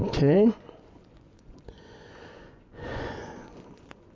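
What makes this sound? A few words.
voice, cable plug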